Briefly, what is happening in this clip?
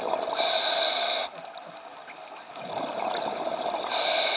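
Scuba diver breathing underwater through a regulator.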